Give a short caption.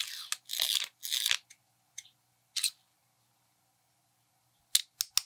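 Small plastic building bricks clicking and snapping together as they are pressed on by hand, in quick runs of sharp clicks broken by short pauses.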